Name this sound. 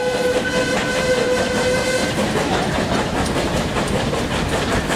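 steam train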